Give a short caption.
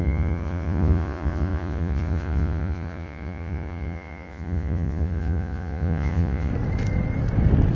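Electric mountainboard riding on pavement.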